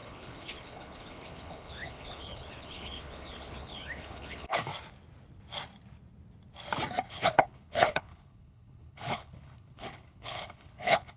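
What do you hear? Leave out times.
Quick, irregular crunching, as of an animal chewing food.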